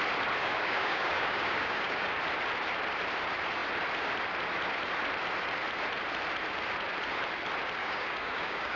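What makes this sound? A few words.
audience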